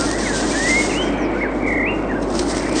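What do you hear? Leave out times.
Young beavers squeaking.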